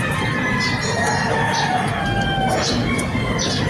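A faint rooster crow, one long call that falls slightly in pitch, with light clicks from small parts being handled.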